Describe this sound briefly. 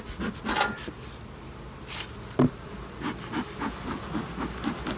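Honey bees buzzing around an open hive, with a few sharp knocks from the hive tool and wooden hive parts.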